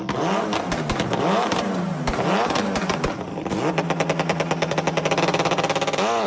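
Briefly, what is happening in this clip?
Engine revving hard several times, pitch climbing and falling.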